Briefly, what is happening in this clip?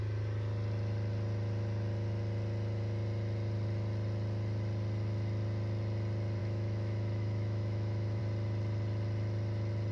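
6.5 kW backup diesel generator set running steadily under the inverter's generator signal: a constant low engine hum.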